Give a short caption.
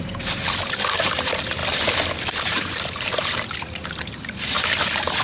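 Soaked sand-cement clumps squeezed and crumbled by hand in a plastic tub of water: gritty crumbling, with pieces and grit splashing and trickling into the water. It comes in bouts with short lulls.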